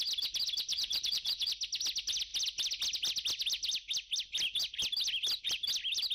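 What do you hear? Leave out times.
Ciblek (bar-winged prinia) calling loudly: a rapid, unbroken stream of sharp high chirps.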